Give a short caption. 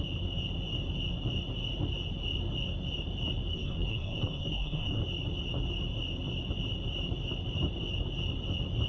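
Crickets chirping in a steady, high-pitched chorus that never lets up, with a rapid pulsing trill.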